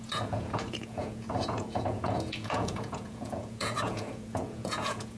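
Metal spoon scraping and tapping against a pot as it digs and stirs through soft butter: a string of faint, irregular scrapes and clinks.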